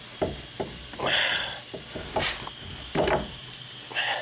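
Scattered clicks and clinks of a new wheel bearing and hub assembly and its steel bolts being handled, with a couple of short rustles of plastic packaging.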